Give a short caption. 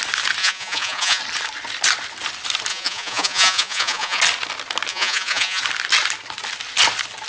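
Paper rustling and crinkling, with many sharp snaps, like book pages being handled and turned.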